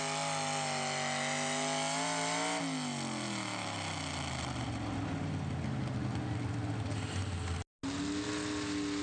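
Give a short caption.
Modified mini truck engines running hard at high revs while pulling a weight-transfer sled.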